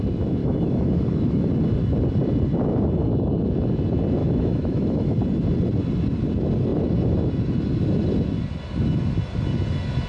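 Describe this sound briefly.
Two VR Sr2 electric locomotives hauling a heavy iron ore train at low speed.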